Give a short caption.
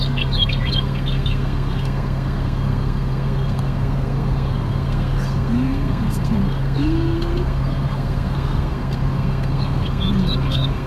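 Small birds chirping.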